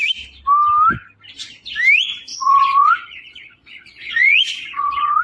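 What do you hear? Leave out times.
Rose-ringed (Indian ringneck) parakeet whistling.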